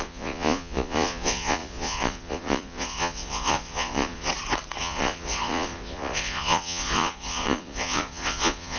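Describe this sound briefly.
Shaved ice being bitten and chewed in chunks: a continuous run of crisp crunches and crackles.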